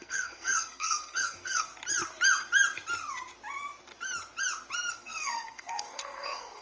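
Five-week-old Havanese puppy crying in a fast string of short, high-pitched cries, about two or three a second. Near the end the cries drop lower and trail off.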